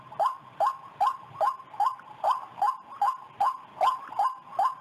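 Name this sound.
waterhen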